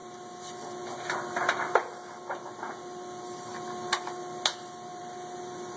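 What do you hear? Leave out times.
Steady pressroom machinery hum with a constant tone, and scattered sharp clicks and crinkles as a thin metal newspaper printing plate is flexed around the press cylinder and snapped into its lockup.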